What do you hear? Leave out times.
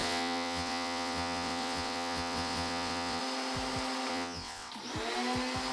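Pressure washer spraying water into an aircon unit.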